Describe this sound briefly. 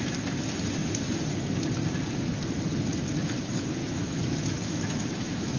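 Thunderstorm heard at a window.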